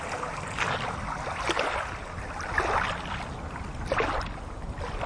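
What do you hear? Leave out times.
Water splashing and washing, with several louder splashes over a steady wash.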